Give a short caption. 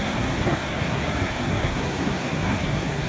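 Heavy rain falling in a steady downpour, with water streaming off a roof edge close by.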